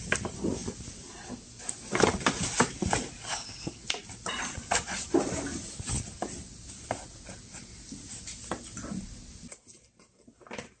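Brown kraft paper gift bag being handled and picked open by hand, with a dense run of crinkling, crackling and tapping. About nine seconds in, everything goes much quieter, leaving only a few faint taps.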